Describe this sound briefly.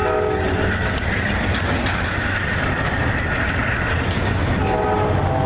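Amtrak passenger train passing on curved track, its diesel locomotive and wheels making a steady rumble.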